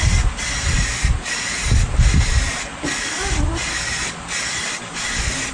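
Aerosol can of white Rust-Oleum spray paint hissing in a rapid series of short sprays, each under a second long, with brief breaks between them. A few low thumps sound underneath.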